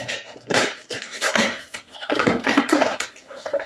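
Packaging being rustled and crinkled by hand as an item is unwrapped: a run of irregular crackles and handling noises, with a few faint murmured vocal sounds.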